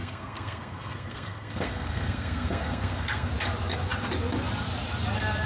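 Steel spatula clinking and scraping on a large flat tawa griddle as meat is turned, over a frying hiss and the steady low rumble of a running vehicle engine. About two seconds in the whole sound gets louder.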